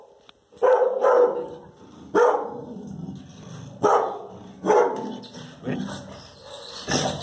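Dog barking: about seven sharp barks at uneven spacing.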